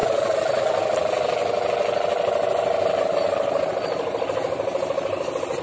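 A sendaren (kite hummer) on a pegon kite droning in the wind. It gives one steady mid-pitched tone with a fast pulsing flutter, the diesel-engine-like sound it is set up for, and slowly fades toward the end.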